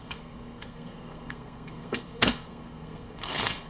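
Tarot cards being handled on a table: a few light card clicks, the sharpest about halfway through, and a brief rustle of cards being shuffled or slid near the end.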